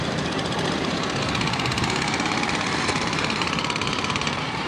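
A steady mechanical drone with a fast, even pulse over a dense background din. The pulse is strongest through the middle.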